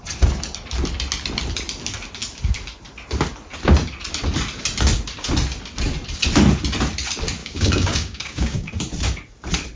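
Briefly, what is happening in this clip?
Footsteps and a dog's paws clattering unevenly across the floors as the dog is herded back to the kitchen, with bumps of movement close to the microphone.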